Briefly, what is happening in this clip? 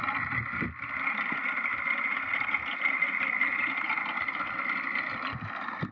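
Muffled underwater water noise picked up by a camera below the surface: a steady rushing hiss with gurgling.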